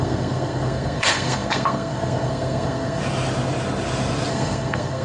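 Plastic mandoline slicer being readjusted and set to the granite counter for a thinner cut: one sharp click about a second in, then two lighter clicks, over a steady hum.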